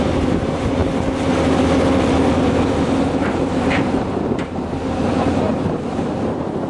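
Heavy construction machinery engine running steadily with a constant droning hum, mixed with wind buffeting the microphone and surf washing on the shore.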